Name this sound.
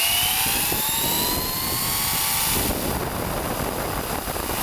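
RC car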